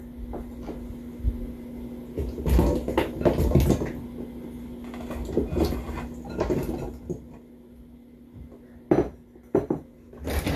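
Scattered knocks and clatter of kitchen prep: green tomatoes being cut on a board and tipped from a glass bowl into a stainless steel stockpot. A steady low hum runs through the first half, and two sharp knocks come near the end.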